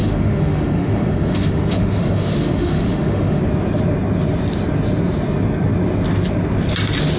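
Large calligraphy brush dragging across paper: short, irregular scratchy swishes of the bristles over the sheet, over a steady low background hum.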